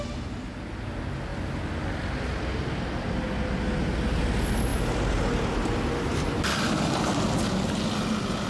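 A vehicle's engine running close by, growing slowly louder, with a sudden loud rush of noise about six and a half seconds in that fades over a couple of seconds.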